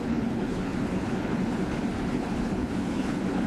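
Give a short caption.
A 1960 PCC tram running along the track, heard from aboard: a steady rumble of wheels on rails with a low hum running under it.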